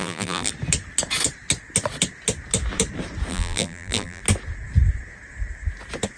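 Crisp crunching clicks of cold, packed snow being worked by hand while a tent guy line is anchored, in a quick run of about three to four a second that thins out after about four and a half seconds.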